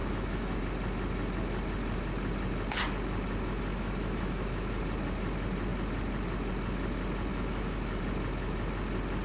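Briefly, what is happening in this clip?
Vehicle engine idling steadily.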